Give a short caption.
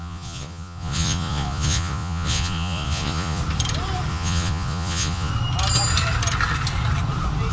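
Workshop noise during car suspension work: a steady mechanical hum with a held tone, and many short metallic clinks of hand tools and loose parts, with faint voices in the background.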